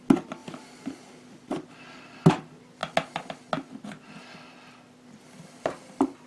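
Metal rod knocking and scraping inside an upturned metal can of trap dip: a run of irregular sharp clicks and clanks, spaced from a fraction of a second to a couple of seconds apart.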